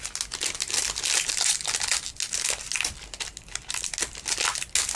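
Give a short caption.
Foil trading-card pack wrappers being torn open and crinkled by hand: irregular crackling and rustling.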